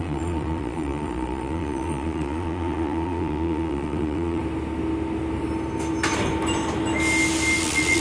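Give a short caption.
Transit bus heard from inside the cabin while under way: a steady engine and drivetrain drone with a steady whine.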